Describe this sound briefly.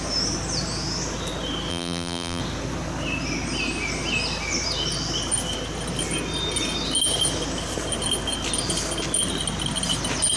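Forest birds singing.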